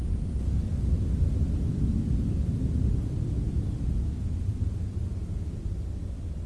Borne Sulinowo, Polska - military jet - binaural rec
Military jet doing two practice laps over the city. Binaural records.
Borne Sulinowo, Poland